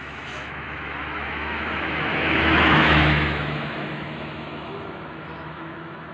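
A motor vehicle driving past close by: its engine and tyre noise swell to a peak about two and a half seconds in, then fade away over the next couple of seconds.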